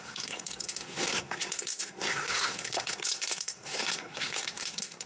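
Thick, glossy slime squeezed and kneaded by hand: a fast, irregular string of wet clicks, crackles and bubble pops.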